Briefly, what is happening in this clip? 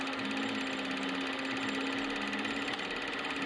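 Cine film projector running: a steady mechanical whirr with a constant hum.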